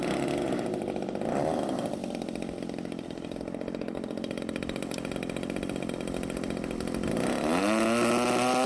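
Engine of a radio-controlled Giles 202 aerobatic model airplane running at low throttle while it taxis on the ground. About seven seconds in it rises quickly in pitch and holds at full throttle for the takeoff run.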